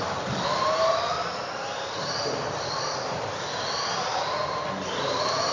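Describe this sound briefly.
Several 1/10-scale electric RC race cars whining as they accelerate and brake around the track, their motor pitch sweeping up and down again and again as the cars pass through corners and down the straights.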